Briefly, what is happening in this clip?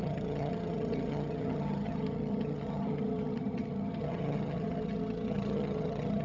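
Honda HRU216M2 walk-behind lawn mower engine running steadily at mowing speed.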